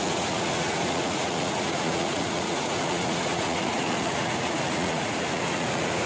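Loud, steady rush of white water from a twin waterfall, two streams plunging into a rock pool and cascading over a rock ledge below.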